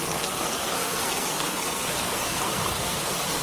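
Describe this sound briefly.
Heavy rain falling steadily: an even hiss with scattered drops ticking through it.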